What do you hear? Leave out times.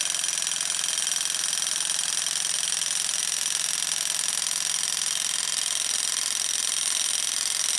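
Electric jackhammer driving a 50-inch steel Diamond Pier rod into frozen ground, running without a break with a high steady whine in it.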